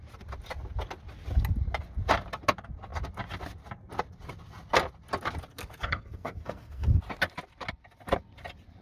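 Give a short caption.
Irregular clicks, knocks and light rattles, with a low rumble in stretches.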